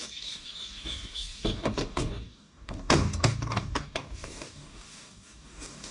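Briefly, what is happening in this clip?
Knocks, clatter and scrapes of long PVC pipes being handled and laid onto a small utility cart's metal bed.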